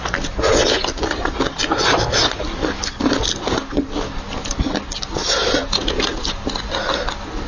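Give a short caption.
Close-miked mouth sounds of eating bone marrow, sucking and chewing, and a metal spoon scraping the marrow out of the bones, in a dense string of small wet clicks and scrapes.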